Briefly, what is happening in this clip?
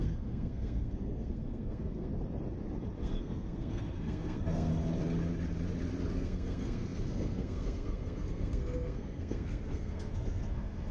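Tram running on its rails: steady, loud wheel-on-rail running noise.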